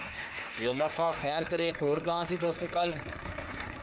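A Hyundai Shehzore pickup's diesel engine starting and then running, with voices talking over it.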